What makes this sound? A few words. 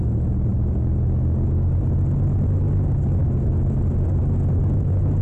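motorcycle engine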